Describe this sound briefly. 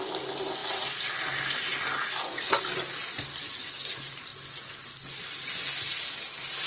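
Bathroom tap running full into a ceramic washbasin, the stream splashing over a burnt shoe as it is rinsed. A few light knocks of the shoe being handled in the basin.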